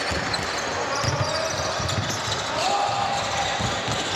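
Basketball bouncing on the court during play: a run of irregular low thumps.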